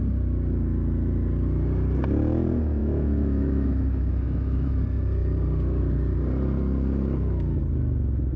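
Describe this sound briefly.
ATV engine running under load, its pitch rising and falling again and again as the throttle is worked on and off.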